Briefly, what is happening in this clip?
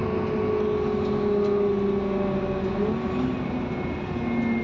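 Scania N230UD Omnidekka double-decker bus heard from inside the saloon: the five-cylinder diesel engine pulls with a steady note.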